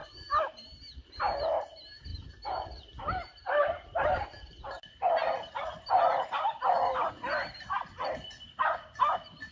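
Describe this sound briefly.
A pack of beagles baying on a running rabbit, a dense, overlapping string of barks and howls from several hounds.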